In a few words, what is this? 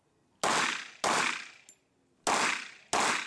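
pistol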